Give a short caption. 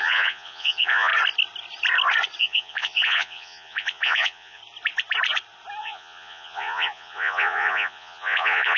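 Common quail (Coturnix coturnix) calling.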